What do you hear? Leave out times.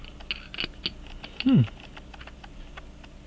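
Small clicks and light taps of a watchmaker's screwdriver and fingers working on a pocket watch movement in its holder.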